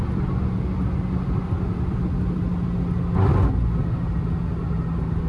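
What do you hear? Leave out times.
Honda City's 1.5-litre four-cylinder petrol engine running at sustained high revs at highway speed, heard inside the cabin over road and tyre noise.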